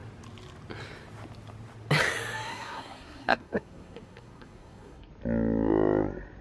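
Wordless voice sounds while someone is being fed from a toy excavator's bucket. About two seconds in there is a short noisy burst with a brief cry in it. Near the end a man gives a loud, drawn-out wordless vocal sound lasting about a second, wavering in pitch.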